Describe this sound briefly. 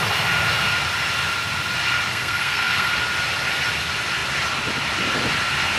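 KC-135 Stratotanker jet tankers taxiing, their CFM56 (F108) turbofan engines running at low taxi power: a steady jet whine with clear high-pitched tones over a continuous rumble.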